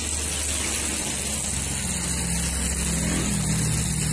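A motor engine running steadily with a low hum. A second, slightly higher droning tone comes in about two seconds in.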